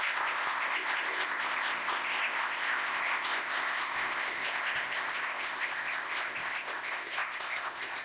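Audience applauding: a dense, steady clatter of many hands clapping that begins to die away near the end.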